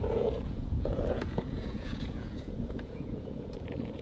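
Long metal ladle stirring rice and lentils through boiling water in a large aluminium pot, with swishing and a few light clicks and knocks of metal on the pot.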